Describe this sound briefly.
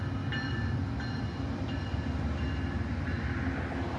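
CSX mixed freight train rolling past.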